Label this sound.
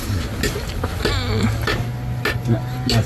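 knocking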